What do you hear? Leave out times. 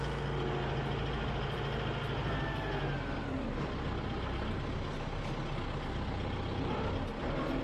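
Diesel tractor engine running steadily.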